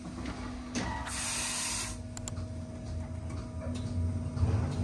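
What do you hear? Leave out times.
Automatic milking robot running under a cow.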